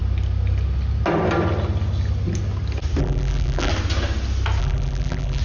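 Cat eating from a clear plastic tray: small licking and chewing clicks and taps against the plastic, with one sharper, louder knock about a second in.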